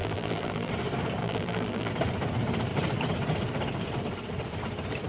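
Boat engine running steadily, with water rushing along the hull as the boat moves along a canal.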